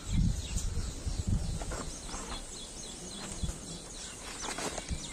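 Outdoor ambience: small birds chirping repeatedly, with irregular low rumbles on the microphone, strongest near the start.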